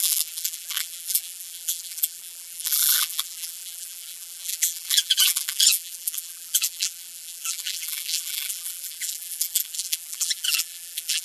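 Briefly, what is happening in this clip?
Knife cutting through a slab of salted pork fat on a wooden cutting board: irregular short scrapes and clicks in clusters, with pauses between cuts.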